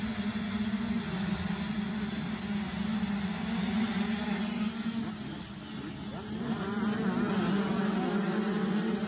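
A pack of supermini motocross bikes at full throttle off the start and down the straight. The engines rev hard together, with revs rising and falling, and get louder about six and a half seconds in as the field passes close by.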